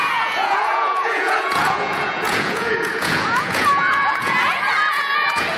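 Crowd cheering and shouting, many voices whooping and yelling at once, with repeated thuds from steppers' feet stomping on the floor.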